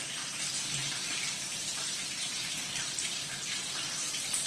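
Breaded, stuffed mussels deep-frying in hot oil in a wire fry basket: a steady sizzle with a few small crackles.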